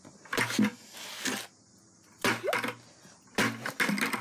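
About four sharp knocks and thuds, spaced roughly a second apart: a bucket being banged against a cardboard box, which only creases the box.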